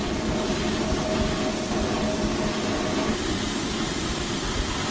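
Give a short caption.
Pressure washer jet spraying a grimy brake and clutch pedal assembly.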